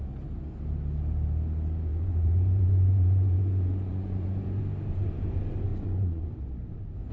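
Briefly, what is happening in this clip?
Bus engine and tyre noise heard from inside the passenger cabin while driving on a highway.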